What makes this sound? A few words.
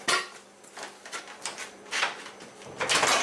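garage door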